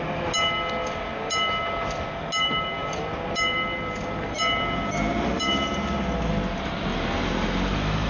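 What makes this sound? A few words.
diesel train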